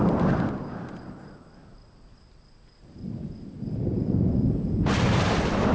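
Thunder: a low rumble that fades over a second or so, then a second roll that builds from about three seconds in and breaks into a sharp crack about five seconds in.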